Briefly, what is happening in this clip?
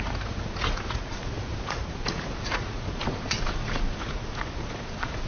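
Irregular knocks and clicks of handmade sugar candy being worked by hand on a work table.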